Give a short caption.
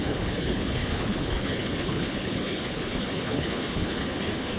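Steady rush of flowing water from a mountain stream.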